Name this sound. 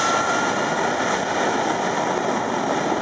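jet engine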